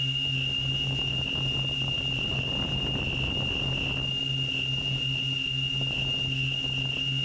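Multirotor drone's electric motors and propellers whining steadily, heard close up from the drone's onboard camera, with a steady high whine over a low hum and a rush of noise in the first half.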